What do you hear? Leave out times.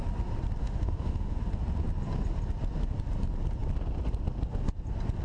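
Airflow rushing over the microphone of a camera mounted on a hang glider's wing in flight: a loud, steady low rumble of wind, with a faint high whistle held throughout that wavers slightly in pitch.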